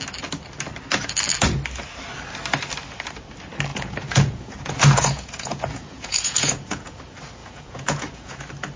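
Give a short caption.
Small screwdriver prying up the plastic keyboard trim strip of a Dell Inspiron N5110 laptop: irregular plastic clicks and snaps as its clips come loose, a couple of them sharper, with short scraping sounds between.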